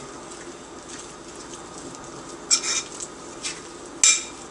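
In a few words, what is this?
spoon and bowl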